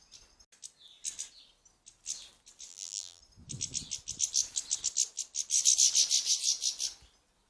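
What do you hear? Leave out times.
European goldfinches twittering in bursts of rapid, high, fast-repeated notes.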